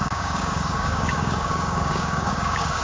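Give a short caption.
Domestic cat purring steadily.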